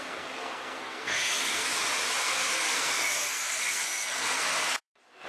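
Steady machine hiss in a factory hall, jumping louder about a second in and cutting off abruptly near the end.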